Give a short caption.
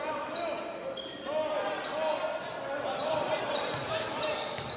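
Basketball bouncing on a hardwood gym floor during play, with indistinct voices of players and spectators echoing through the hall.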